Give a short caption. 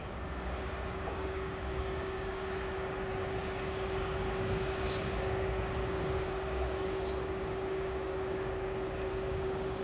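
Jet airliner engines running, a steady rush of noise.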